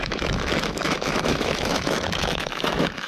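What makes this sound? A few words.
plastic bag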